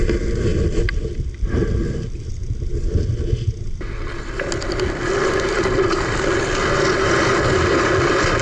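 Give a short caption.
Muffled water noise as picked up by a camera held underwater, with scattered knocks and scrapes.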